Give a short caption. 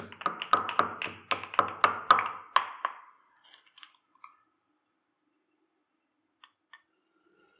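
Stone pestle pounding dry-roasted cumin, fennel seeds and black peppercorns in a stone mortar.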